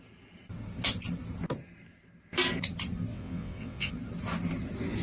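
Bonsai branch cutter snipping through a small woody branch with a sharp snap. The snap is followed by about half a dozen more short snips and clicks: two close together about a second in, a quick run of three a little over a second later, and a fainter one after that.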